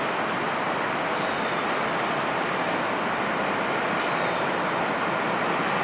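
Steady outdoor rumble of slow-moving passenger rail cars and surrounding traffic, with two faint short high squeals.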